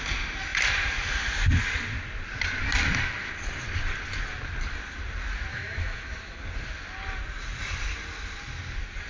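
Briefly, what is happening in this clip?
Ice hockey skate blades scraping and carving the ice in swelling strokes, with wind rumble on a GoPro worn by the skater.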